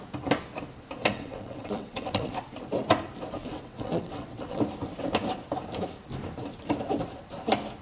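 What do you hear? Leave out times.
Screws being tightened into a metal mud flap bracket with a small hand tool: a rapid, irregular run of clicks and ticks of metal against metal.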